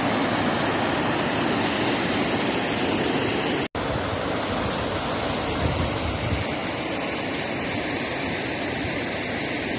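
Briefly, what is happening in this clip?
Fast-flowing brown floodwater from a flash flood rushing across a road and around houses: a steady, loud rush of water, broken by three brief dropouts.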